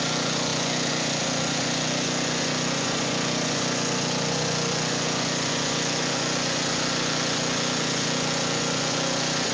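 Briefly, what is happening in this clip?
Riding lawn mower's engine running loud and steady at a constant speed.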